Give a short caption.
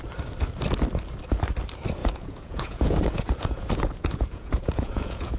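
Bicycle rattling and clattering over a rough, bumpy road surface: a fast, irregular run of knocks and clicks with a low rumble beneath.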